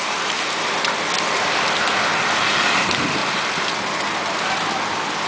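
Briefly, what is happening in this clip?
Fire hose stream spraying water into a burning house: a steady rushing hiss of water.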